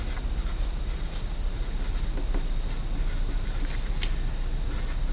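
Pencil scratching faintly on paper in short, uneven strokes as words are written by hand.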